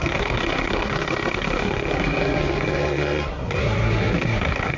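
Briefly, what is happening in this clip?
Yamaha RX King's two-stroke single-cylinder engine running while riding through slow traffic, really loud.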